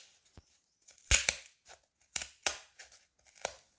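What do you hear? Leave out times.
Scissors snipping through the overhanging edge of epoxy-cured carbon fiber cloth laid over birch plywood: about a dozen short, crisp cuts, irregularly spaced, some in quick pairs.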